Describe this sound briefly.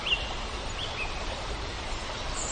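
Birds chirping in four short bouts over a steady background hiss.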